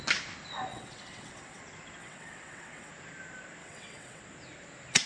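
Air rifle firing, two sharp cracks: one about a third of a second in, and a louder one about five seconds in. A duller knock follows just after the first crack, and birds chirp faintly in between.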